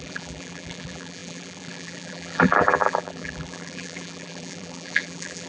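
A brief, loud rattling clatter of kitchenware on a wooden table, several rapid knocks in under a second about two seconds in, then a single light click near the end; otherwise quiet.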